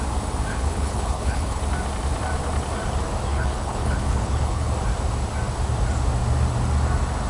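Outdoor field sound with a steady low rumble, and a faint short call repeated about twice a second from an animal, likely a bird, stopping about six seconds in.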